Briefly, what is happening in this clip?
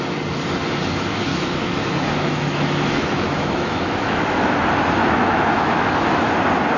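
Airbus A320's twin jet engines running at taxi power: a steady rushing noise with a few held tones underneath.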